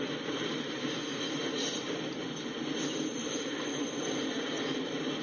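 Intermodal freight cars rolling across an overhead steel girder bridge: a steady rumble of wheels on rail. A couple of faint, brief high squeaks come about two and three seconds in.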